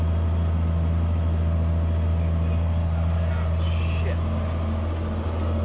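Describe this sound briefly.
Tractor diesel engine running steadily, heard from inside the cab as a low drone.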